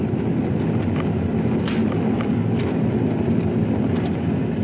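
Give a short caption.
A steady, loud low rumble with faint scattered crackles over it.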